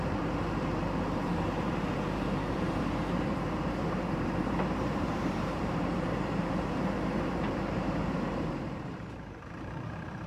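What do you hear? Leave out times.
JCB backhoe loader's diesel engine running at working revs while the backhoe digs and loads soil, with a few brief knocks.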